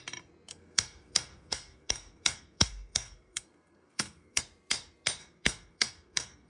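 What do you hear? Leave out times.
Hammer blows on the steel of a knife blade being forged, each with a short metallic ring. Two single strikes come over a steady hum.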